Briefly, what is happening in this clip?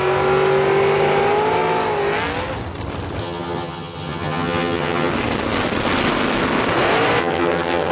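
Vintage V8 muscle-car drag racers at the starting line: engines idling, revving in rising and falling sweeps, and going to full throttle as cars launch down the strip, several times over.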